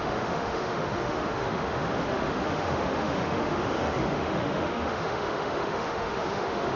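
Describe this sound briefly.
Ocean surf: waves breaking in a steady, even wash of noise.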